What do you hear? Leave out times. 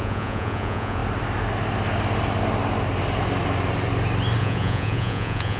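A steady low engine hum.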